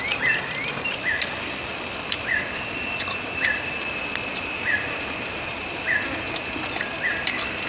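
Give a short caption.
Insects drone steadily with a high-pitched whine.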